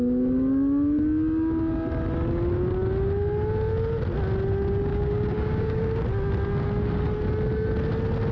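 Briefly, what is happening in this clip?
Race motorcycle engine heard from its own onboard camera, pulling hard under throttle.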